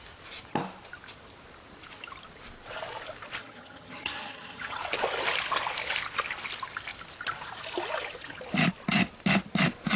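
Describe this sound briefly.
A kitchen knife scrapes and cuts raw vegetables on a wooden board.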